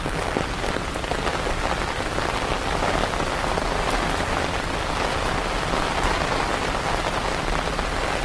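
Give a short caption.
Steady rain falling on an umbrella held overhead and on the wet paving around it, an even unbroken patter.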